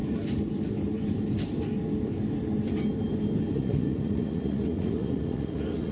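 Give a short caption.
CAF Urbos 3 tram running along the track, heard from inside the driver's cab: a steady low rumble with a few scattered sharp clicks.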